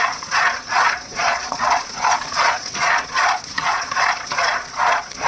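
Shelled peanuts being dry-roasted in a frying pan and stirred continuously, the nuts rattling and scraping against the pan about two to three times a second.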